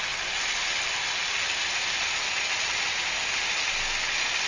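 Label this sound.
frying pan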